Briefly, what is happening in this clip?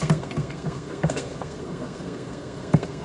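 A Labrador eating a soft rice-and-egg meal from a stainless steel bowl.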